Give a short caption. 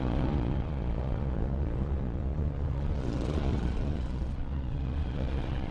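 Motorcycle engine running at a steady speed while riding, with heavy wind rumble on the microphone.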